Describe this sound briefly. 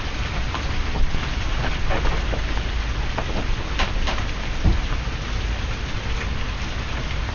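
Steady rain-like patter with scattered sharper drops and a low rumble underneath.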